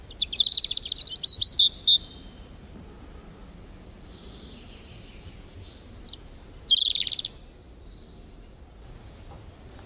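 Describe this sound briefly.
Small birds chirping and twittering in the background.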